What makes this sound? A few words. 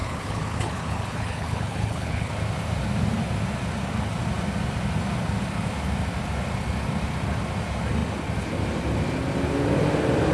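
race car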